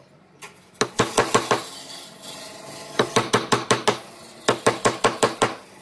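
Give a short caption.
Hand tools working wood.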